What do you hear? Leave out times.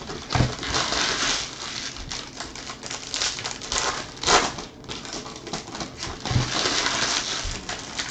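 Plastic foil wrappers of baseball card packs being torn open and crumpled, in irregular bursts of crinkling with sharp crackles.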